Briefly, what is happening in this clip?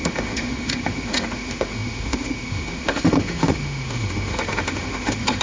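A SAF Presto 185 welding inverter's case being opened: scattered clicks, knocks and scrapes of a screwdriver, screws and the sheet-metal cover being handled and lifted off, over a steady low hum.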